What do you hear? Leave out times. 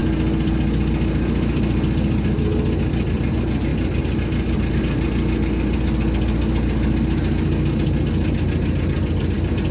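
Narrowboat's diesel engine running steadily under way, a constant low chugging with no change in speed.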